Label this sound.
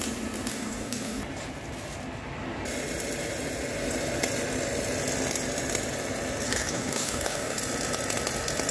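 welding arc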